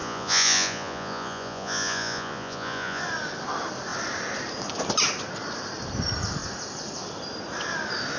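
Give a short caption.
Rooks cawing again and again, over a steady background of smaller woodland birds chirping and singing.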